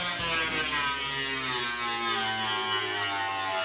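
Angle grinder with a cutoff wheel cutting through the steel body pillar of a Model A Ford, its whine dipping in pitch and rising again.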